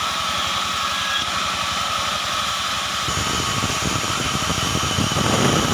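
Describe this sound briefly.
Band saw running steadily with a loud hissing drone while its blade cuts through short log sections.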